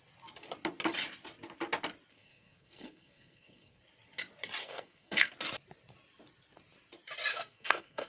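Scattered short clinks and scrapes of a plate and utensils being handled, in three brief clusters, the busiest near the end.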